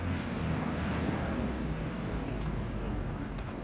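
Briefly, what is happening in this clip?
Vehicles moving close by.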